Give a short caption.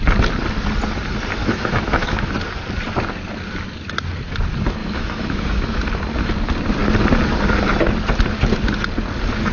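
Mountain bike descending a rocky downhill trail: a continuous rush of wind across the camera microphone, tyres rolling over rock and dirt, and frequent small knocks and rattles from the bike.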